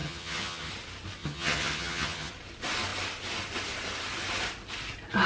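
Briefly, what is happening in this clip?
Thin plastic shower cap crinkling and rustling in irregular spurts as it is pulled on and tucked in around the hair with both hands.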